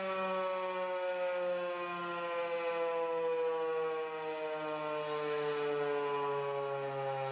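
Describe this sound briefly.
Federal Signal 2001-130AC AC-powered electromechanical outdoor warning siren winding down, its loud wail falling slowly and steadily in pitch as the rotor coasts to a stop.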